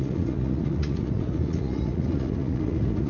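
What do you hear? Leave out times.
Airbus A380 cabin noise in flight: a steady low rumble of engines and airflow.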